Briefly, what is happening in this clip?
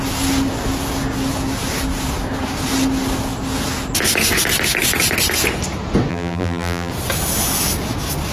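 Old charcoal box iron rubbing faintly as it slides over a cotton shirt.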